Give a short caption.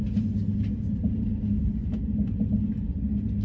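Steady low rumble of a passenger train running at speed, heard from inside the carriage.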